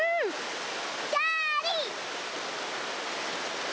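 Fast-flowing brook rushing steadily over rocks and rapids. A child's high voice calls out once at the start and twice more around one and a half seconds in.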